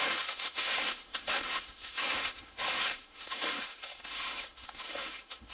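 Footsteps crunching in deep snow, about two a second at a walking pace, growing fainter as the walker moves away.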